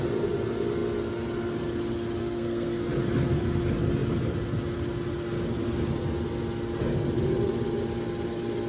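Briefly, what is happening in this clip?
The electric motors and hydraulic pumps of a scrap metal baler running with a steady hum.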